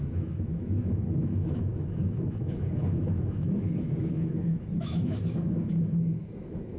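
Inside a Stadler Flirt electric multiple unit running at speed: a steady low rumble of the wheels and running gear. A low hum holds steady through the second half, and a brief hiss comes about five seconds in.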